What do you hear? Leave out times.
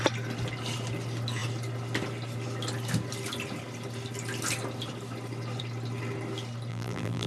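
Bathtub faucet running water into the tub.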